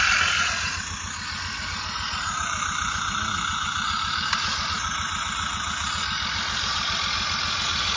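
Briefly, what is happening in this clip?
Radio-controlled scale model Ford 6640 tractor running as it works the dirt: a steady, even engine-like chugging with a high whine over it that changes little.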